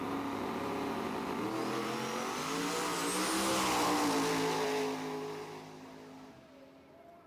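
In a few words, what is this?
drag racing car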